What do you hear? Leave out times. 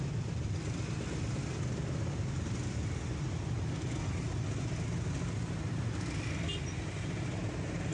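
Stop-and-go traffic of motorcycles and cars crawling in a jam, a steady low engine rumble throughout.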